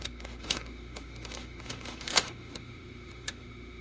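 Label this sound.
LEGO bricks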